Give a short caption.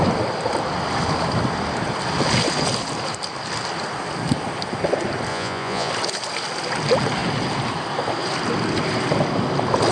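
Wind buffeting the microphone and choppy water lapping and slapping against a plastic sit-on-top kayak's hull, with frequent small irregular slaps and splashes.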